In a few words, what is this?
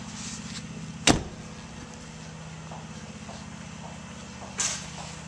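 car door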